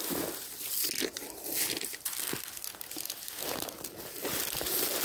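Irregular rustling and crackling of forest undergrowth (twigs, moss and leaf litter) being pushed through and picked at, with a louder burst of crackles about half a second in.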